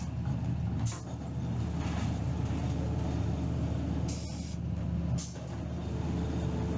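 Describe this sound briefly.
Heavy pile-boring rig machinery running.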